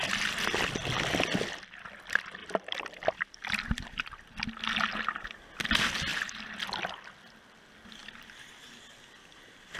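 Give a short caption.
Breaking surf and foaming water splashing and gurgling around a GoPro held at the waterline, in irregular surges.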